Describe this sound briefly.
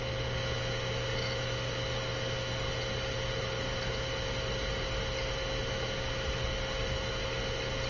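Steady electrical hum with hiss and several constant faint tones. There are no distinct events.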